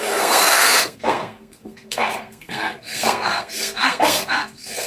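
A woman breathing hard through her mouth against the burn of an extremely hot chilli chip: one long hiss for about a second, then a run of short, quick breaths.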